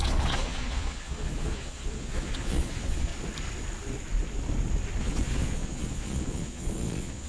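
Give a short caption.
Mountain bike descending a dirt singletrack, heard from a helmet-mounted camera: wind buffeting the microphone with a continuous rumble, and the clatter and knocking of the bike over the rough trail.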